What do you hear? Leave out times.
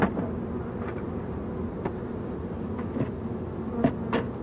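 Honeybees buzzing steadily around an open hive, with a few sharp knocks of hive frames being shifted in the box.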